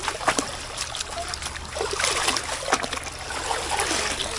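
Shallow seawater splashing and trickling at the water's edge, with small irregular splashes and clicks.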